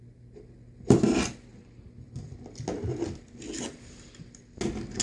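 Small metal starter parts and a hand tool being handled on a tabletop: several short scrapes and clatters, the loudest about a second in.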